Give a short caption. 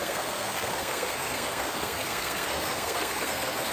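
A small mountain stream rushing steadily over rocks and riffles, running high with rain and snowmelt.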